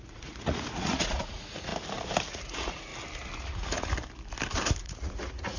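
Irregular rustling and crunching with scattered light clicks, from movement and handling close to the microphone.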